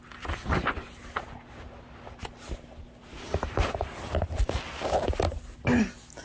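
A paperback book's page being turned and the book and phone handled: a run of scattered soft rustles and knocks.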